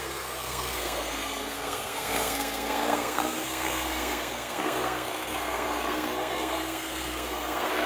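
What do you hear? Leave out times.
Turbine-powered RAW 700 radio-controlled helicopter in flight: its turbine whine and rotor noise run continuously, sliding up and down in pitch and swelling in loudness as it swoops and passes overhead.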